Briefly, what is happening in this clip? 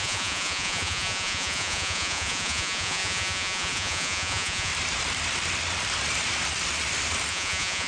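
HO scale model freight train rolling past: a steady rushing clatter of the many small wheels of covered hopper cars on the track.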